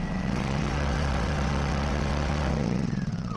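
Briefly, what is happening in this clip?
Honda EU2200i inverter generator's single-cylinder engine idling steadily in eco mode with no load, not yet fully warm, its stock NGK spark plug gapped to 0.024 in: a smooth idle with no missing or coughing.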